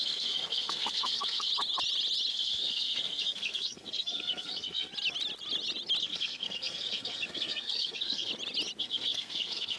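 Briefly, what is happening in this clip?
A flock of baby chicks peeping without pause, many high, rapid cheeps overlapping into a dense chorus.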